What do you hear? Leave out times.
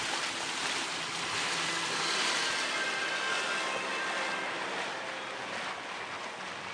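Water rushing and splashing along the hull of a sailboat under way, a steady wash of noise with wind on the microphone.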